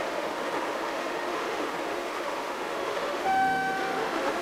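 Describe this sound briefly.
Railway station platform ambience between announcements: a steady wash of background noise.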